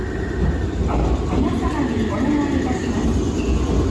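Low, steady rumble of a train at a railway station platform, with a person's voice starting about half a second in.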